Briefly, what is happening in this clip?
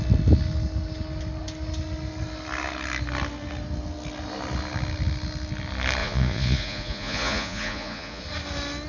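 Compass 7HV radio-controlled helicopter flying overhead: a steady hum from its rotor and motor.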